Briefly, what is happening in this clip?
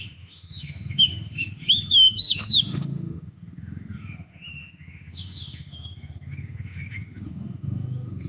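Oriental magpie-robin singing.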